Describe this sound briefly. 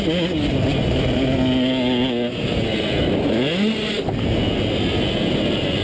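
A 2012 KTM 125 SX's single-cylinder two-stroke motocross engine, heard from on board the bike, revving up and dropping back over and over as the rider accelerates through the gears and shuts off. The throttle is chopped briefly several times.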